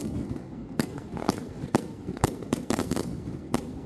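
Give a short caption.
Fireworks display going off: a continuous series of sharp bangs and deeper booming bursts, with runs of rapid crackling reports packed between them.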